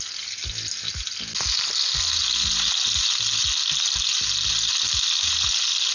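Duck breasts sizzling in rendered duck fat in a frying pan over high heat as they are seared. The sizzle jumps louder about a second in, then holds steady.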